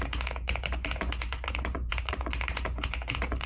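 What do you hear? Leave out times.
Steady fast typing on an ilovbee B87 tenkeyless mechanical keyboard, stock and leaf-spring mounted, with its stock switches, stabilizers and double-shot keycaps: a dense stream of key clacks with a few brief pauses.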